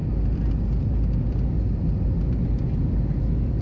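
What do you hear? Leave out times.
Airbus A320 cabin noise heard inside the cabin during the climb after takeoff: a steady, deep rumble of the jet engines and rushing air.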